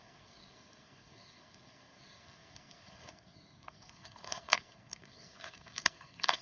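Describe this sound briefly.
Raw plucked duck carcass being pulled apart by hand, giving scattered sharp crunching and cracking sounds, some in quick clusters.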